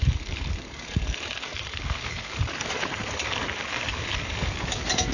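Mountain bike being ridden over rough ground, with low rumbling and wind buffeting on the microphone. A dense run of clicking and rattling comes in near the end.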